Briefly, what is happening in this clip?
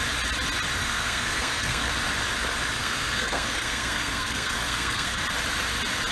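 Bacon sizzling on a new cast iron griddle over a propane camp stove: a steady, even hiss.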